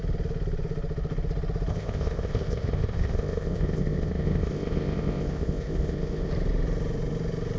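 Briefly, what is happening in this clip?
Motorcycle engine running steadily as the bike is ridden along a rough dirt track.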